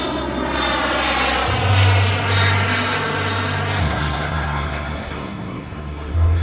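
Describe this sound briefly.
Twin JetCat turbine engines of a 1/6-scale radio-controlled MiG-29 jet making high-speed passes.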